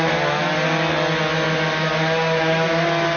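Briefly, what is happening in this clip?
STIHL chainsaw running at full throttle through a log in a stock saw race, holding a steady high pitch.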